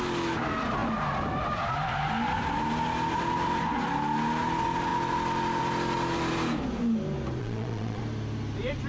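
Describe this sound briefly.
LS V8-swapped BMW E30 drifting, heard from inside the cabin: the engine revs rise and fall again and again while the tires give a steady, high squeal.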